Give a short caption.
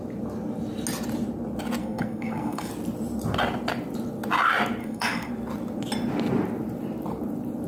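Metal spoon clinking and scraping against a stone pot (dolsot) while stirring rice soaked in water. Irregular taps and knocks, a few louder ones, over a steady background hum.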